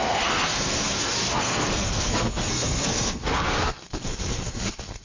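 Hurricane wind and driving rain in a loud, steady rushing roar, with gusts buffeting the microphone. About four seconds in the noise turns choppy, rising and dropping sharply.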